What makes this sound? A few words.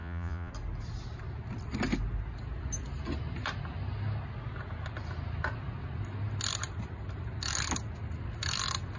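ratchet wrench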